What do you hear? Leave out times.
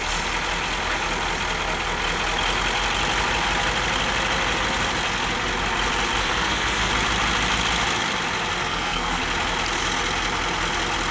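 Large Trojan wheel loader's diesel engine idling steadily.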